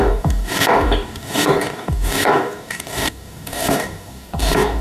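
Chef's knife slicing an onion into half-rings on a plastic cutting board: each cut a crisp crunch through the onion ending in a knock of the blade on the board, in a steady rhythm of a little more than one cut a second.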